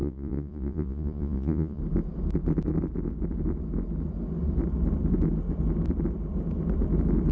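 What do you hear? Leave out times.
Loud wind buffeting a GoPro's microphone on a bicycle coasting downhill at about 45 km/h, with scattered small clicks.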